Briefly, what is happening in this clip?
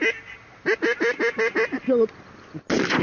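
Geese honking in a quick run of short, evenly spaced calls.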